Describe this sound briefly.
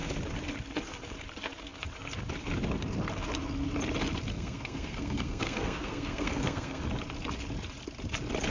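Mountain bike ridden on a dirt trail: wind buffeting the camera microphone, with the tyres rolling and the bike knocking and rattling over bumps. A low hum comes and goes through the ride.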